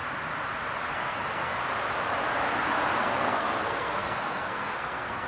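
A vehicle passing on a nearby road: its tyre and road noise swells to a peak about two and a half seconds in, then fades away.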